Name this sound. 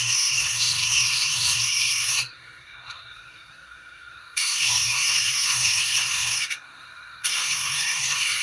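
rotary tool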